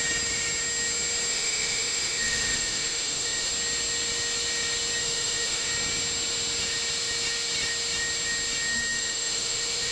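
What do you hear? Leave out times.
Homemade CNC router running, its spindle giving a steady high-pitched whine while the bit carves script lettering into a wooden board. Fainter whining tones come and go as the machine moves along the letters.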